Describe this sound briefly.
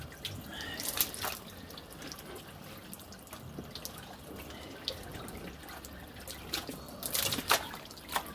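Soaked paper pulp, made from cardboard and cement bags, scooped by hand from a cement mixer drum and dropped into a briquette press mould: irregular wet splats and dripping water, a few louder slaps among them.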